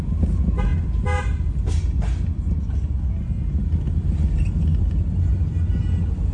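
Steady low rumble of a car driving on a rough road, heard from inside the cabin, with a brief car horn toot about half a second in.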